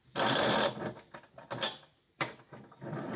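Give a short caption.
Steel vise clamp on a cut-off saw's base worked by hand: a few short metallic scrapes and clicks as the jaw slides and locks.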